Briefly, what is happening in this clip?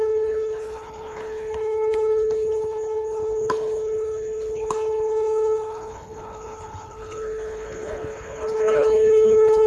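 A steady droning hum with a stack of overtones throughout, joined by a faint steady high-pitched buzz.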